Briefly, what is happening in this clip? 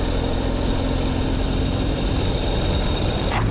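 2021 Ural Gear Up sidecar motorcycle's air-cooled flat-twin engine running at a steady cruise, with wind and road noise on the microphone.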